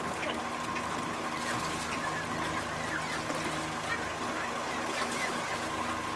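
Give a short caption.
Young mallards and Canada geese splashing and bathing in a small pond, wings beating the water, over a steady mechanical hum.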